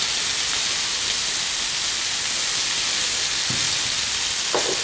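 Cluster beans and brinjal frying in oil in a kadai, a steady sizzling hiss.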